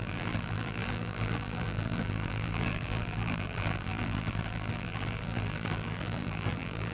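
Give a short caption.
Night insects trilling in a steady, unbroken high-pitched chorus, with a low steady rumble underneath.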